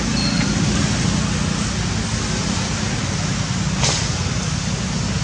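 A steady low engine rumble, with a sharp click about three and a half seconds in.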